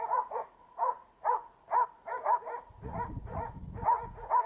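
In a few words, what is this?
dog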